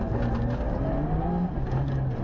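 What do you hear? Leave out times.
Rally car engine heard from inside the cabin, running hard under full throttle, its pitch climbing through each gear and dropping back at the shifts. Gravel ticks and rattles against the car throughout.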